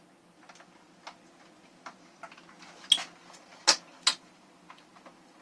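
Blue cream lipstick being applied, with scattered faint clicks, then three sharper wet clicks about three to four and a half seconds in as the lips are pressed together.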